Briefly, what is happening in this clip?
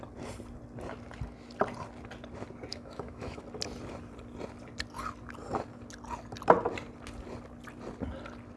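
Several people chewing and biting food at a table, with short clicks of chopsticks against bowls.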